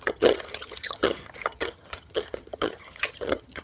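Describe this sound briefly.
Close-miked chewing of a macaron.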